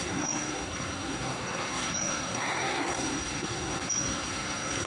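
A short, high chirp repeated about every two seconds from a small creature, over a low background hiss, with a brief rustle a little past the middle.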